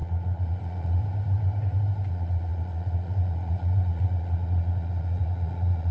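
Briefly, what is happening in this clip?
The boiler of a car wash machine firing steadily, its flue exhaust giving a loud, continuous deep-bass rumble: the burner, just repaired, is holding combustion.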